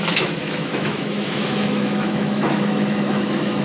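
Excavator engine running steadily at a low hum during house demolition, with a sharp knock shortly after the start and a soft rush of noise, like debris shifting, around the middle.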